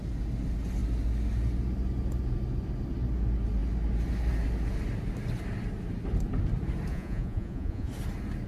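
Car driving along a city street, heard from inside the cabin: a steady low rumble of engine and tyre noise.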